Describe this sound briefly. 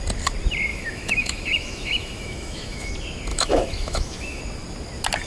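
Outdoor rural ambience: birds chirping over a steady high insect trill and low rumble.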